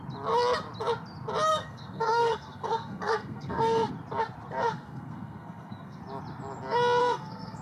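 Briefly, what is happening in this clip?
Canada goose honking.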